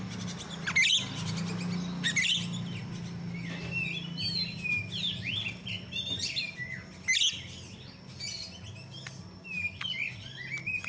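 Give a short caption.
Grosbeak starling (jalak rio-rio) calling.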